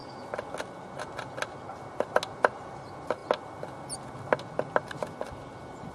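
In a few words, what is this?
bird pecking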